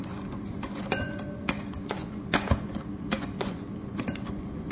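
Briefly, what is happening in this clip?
Scattered clicks and knocks.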